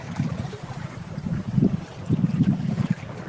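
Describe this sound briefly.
Water sloshing and lapping against the hull of a small Michalak AF3 sailboat under sail, rising and falling irregularly with the chop.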